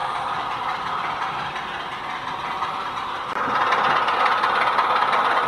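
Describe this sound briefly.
Diesel engine sound from the factory sound decoder in a Roco H0 model of the ČSD T 752 diesel locomotive, running steadily as the model train moves along the layout.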